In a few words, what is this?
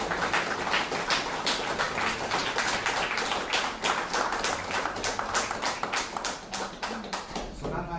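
applause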